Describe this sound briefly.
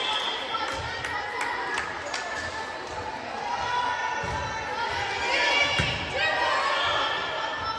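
Volleyball being bounced and hit in a large gym during a rally: repeated dull thumps of the ball on the floor and off players' arms.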